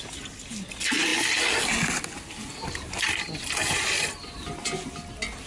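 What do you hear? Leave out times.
Milk squirting from a cow's teat during hand milking: a series of short, irregular spurts.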